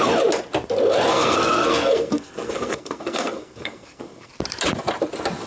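Brother HF27 heavy-duty sewing machine stitching across thick folded denim: the motor runs, stops for a moment, then runs once more with its whine rising and falling in pitch, and stops about one and a half seconds in. After that come scattered clicks and handling noise as the fabric is taken out from under the foot.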